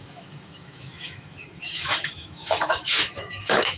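A plastic jar of pigeon grain being handled, with short rattling and scraping noises about five times in the second half as the jar is grabbed and its screw lid gripped.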